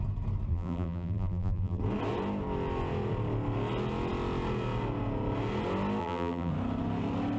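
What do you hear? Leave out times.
Drag-racing car's V8 engine running hard at high revs, its pitch rising and falling repeatedly.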